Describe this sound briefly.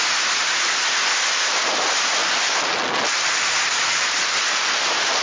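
Wind rushing over the microphone of a camera on a moving motorcycle: a steady loud hiss with crackle, and no clear engine note above it.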